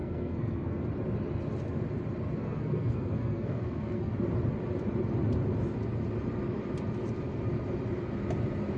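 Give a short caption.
Steady tyre and engine noise heard inside a car's cabin while it cruises at highway speed.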